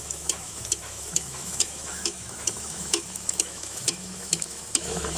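Stuffed dough parcel deep-frying in hot vegetable oil in a wok: a steady sizzle with irregular crackling pops.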